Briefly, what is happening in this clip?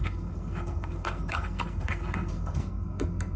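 A spoon stirring a wet oat and instant-coffee mixture in a thin plastic tofu tray.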